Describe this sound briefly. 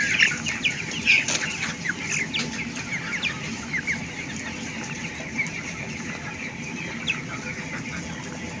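A flock of three-week-old broiler chickens calling, a constant chatter of many short clucks and cheeps.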